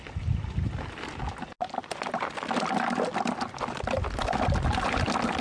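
River snails tipped from a woven basket into a wooden tub of water, splashing and clattering in a dense run of small splashes and clicks from about two seconds in. Before that there is only a faint low rumble.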